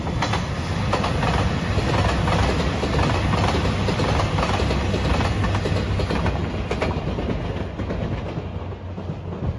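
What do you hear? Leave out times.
JR Shikoku 2700 series diesel limited-express train passing by. Its engine rumble grows louder as it approaches, the wheels click rapidly over rail joints as the cars go past, and the sound fades as the train draws away.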